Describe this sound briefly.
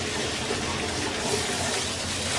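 Onion paste with ginger-garlic paste frying and bubbling in oil in a non-stick kadai, being fried down to cook off its raw smell. A wooden spatula stirs it, scraping and knocking against the pan in frequent short clicks.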